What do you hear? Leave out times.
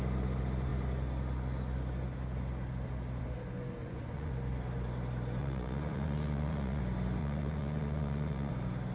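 Peterbilt 379 truck's diesel engine running steadily on the road, a low drone whose pitch and loudness shift a few times.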